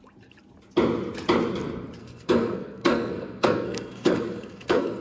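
Live fish thrashing after being netted, a run of about seven sudden wet slaps and splashes, roughly two a second, starting about half a second in.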